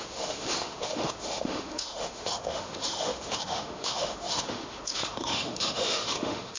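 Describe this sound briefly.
A person biting and chewing frozen ice and freezer frost, a dense crackly crunching close to the microphone.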